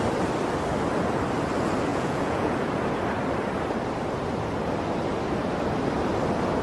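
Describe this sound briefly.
Steady rush of sea waves and surf, rising and falling gently in loudness.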